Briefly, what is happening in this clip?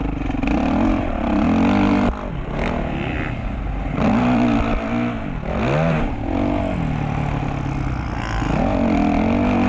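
Motocross dirt bike engine being ridden hard, its pitch climbing and falling over and over as the throttle is opened and closed.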